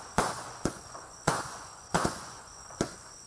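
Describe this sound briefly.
A 20 mm, 82-shot Silvesterzauber 'Street Fun' fireworks cake firing shot after shot.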